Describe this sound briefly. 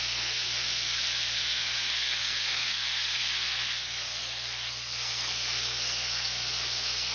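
Upholstery extraction tool drawn across a fabric sofa cushion.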